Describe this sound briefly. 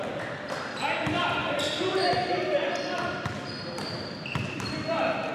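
Basketball game sounds echoing in a gymnasium: a ball bouncing on the hardwood floor in repeated sharp knocks, short high sneaker squeaks, and indistinct shouts from players.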